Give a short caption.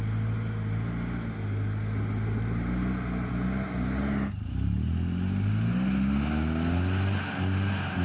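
Troller T4 4x4's engine revving up and down repeatedly as it crawls up a steep, rutted dirt trail, its pitch rising and falling with each push on the throttle.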